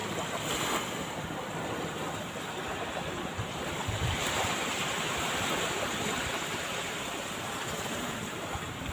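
Small waves washing onto a sandy beach, a steady hiss that swells once about halfway through. Wind buffets the microphone with low thumps now and then, most plainly near the end.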